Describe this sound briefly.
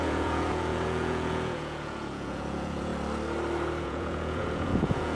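Motorbike engine pulling hard up a steep hill with a passenger aboard.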